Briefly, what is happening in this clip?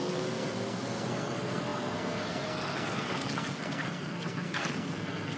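Steady rush of floodwater running along a street gutter.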